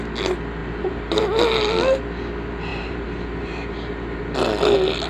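Baby babbling and cooing: short high vocal sounds that slide up and down, a longer one about a second in and another near five seconds.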